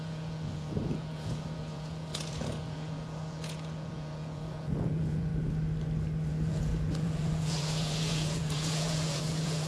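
Steady low hum of an idling fire engine, with a few short knocks early on from the hose line. A scraping hiss of hose dragged over asphalt builds in the last few seconds.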